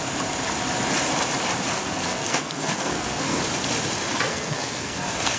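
Water splashing and churning as a helicopter underwater egress trainer cabin sinks into a pool and rolls over, water rushing in through its windows and doors.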